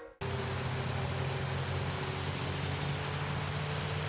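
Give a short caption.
Cars driving on a rain-soaked road: tyres hissing through the spray with a steady engine hum beneath.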